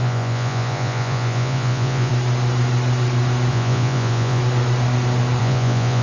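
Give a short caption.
Steady low hum of an electric appliance motor running in the room.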